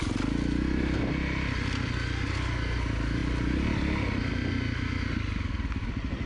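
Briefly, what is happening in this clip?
Honda CRF250L's single-cylinder four-stroke engine running off-road, its note stepping up and down with the throttle. Occasional knocks and clatter can be heard over it.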